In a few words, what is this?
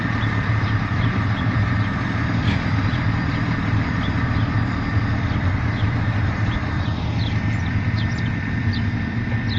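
railcar engine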